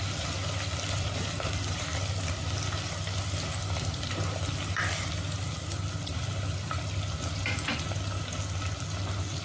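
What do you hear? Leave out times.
Sliced onions sizzling in hot oil in a handi while being stirred with a wooden spatula. A few sharp knocks come through.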